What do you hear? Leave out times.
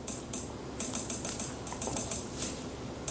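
Irregular quick, sharp clicks, singly and in fast runs like typing on a computer keyboard, over a faint steady low hum.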